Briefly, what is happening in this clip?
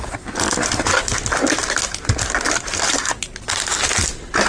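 Foil wrappers of Panini Prizm baseball card packs crinkling and crackling in the hands as packs are opened and cards handled.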